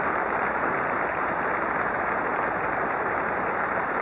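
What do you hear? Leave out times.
Sustained applause from a large audience of delegates in a big assembly hall.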